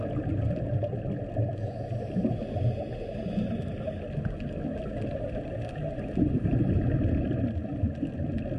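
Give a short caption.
A scuba diver breathing through a regulator, heard underwater.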